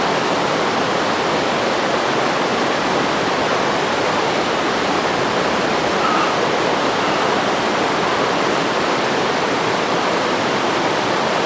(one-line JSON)
{"title": "桃米橋, 桃米里 Puli Township - Next to the river bank", "date": "2016-03-25 13:05:00", "description": "Sound streams, Traffic Sound\nZoom H2n MS+XY", "latitude": "23.94", "longitude": "120.93", "altitude": "468", "timezone": "Asia/Taipei"}